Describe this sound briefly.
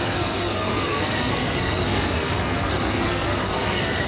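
Steady din of a robotic car-body assembly line.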